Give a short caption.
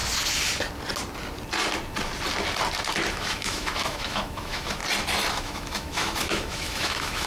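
Cardboard box being unpacked by hand: a blade slitting tape and cardboard, flaps and paper wrapping crinkling, with irregular sharp rips and taps.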